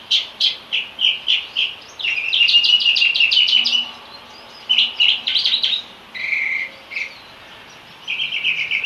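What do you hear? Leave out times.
Dawn chorus of songbirds.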